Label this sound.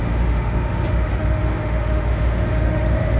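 tractor engine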